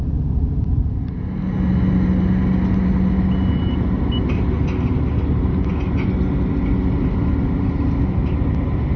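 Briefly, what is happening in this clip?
Claas Lexion combine harvester engines running.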